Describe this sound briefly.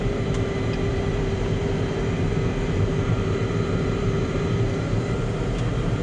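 Farm tractor engine running steadily while pulling a round baler in the hay field.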